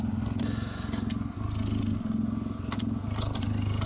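Adult cheetah purring continuously, a low pulsing rumble that swells and eases in turn, while it licks and grooms a person's scalp. A few faint clicks from the licking come through.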